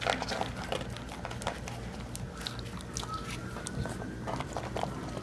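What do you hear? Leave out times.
Dogs chewing and crunching dry kibble from their bowls: irregular crisp crunches and clicks.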